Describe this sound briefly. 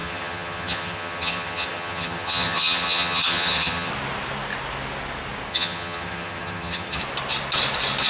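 Small metal parts clinking and clicking in short irregular clusters as a brake lathe's hub adapter is fitted by hand over the wheel studs and brake disc, over a faint steady hum.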